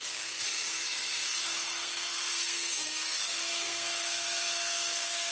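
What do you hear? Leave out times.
Electric grinding tools working a rusty steel axe head.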